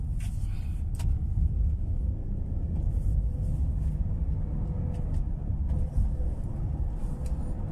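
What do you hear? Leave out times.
Passenger van driving on the road, heard from inside the cabin: a steady low rumble of engine and road noise, with a few faint clicks.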